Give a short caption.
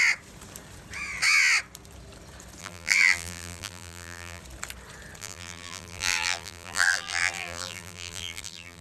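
A flock of house crows cawing.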